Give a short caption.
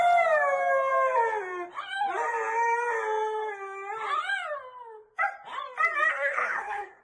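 A husky howling in a string of long calls that rise and fall in pitch.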